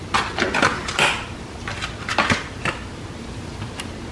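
Irregular soft taps and light rustles of parchment paper as chunks of refrigerated cookie dough are set down on a parchment-lined baking sheet.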